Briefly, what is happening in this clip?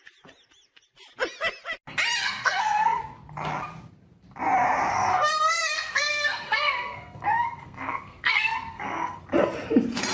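Puppies whining and yipping in a run of short, high calls that waver in pitch.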